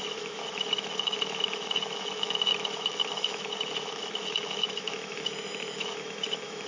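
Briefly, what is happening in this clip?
Steady background hiss and hum from the recording microphone, with scattered faint crackles and clicks.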